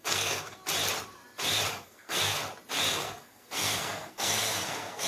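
SEMP electric hand blender with its chopper-bowl attachment, switched on in short pulses to mince onion: about nine bursts of under a second each, with brief gaps between them.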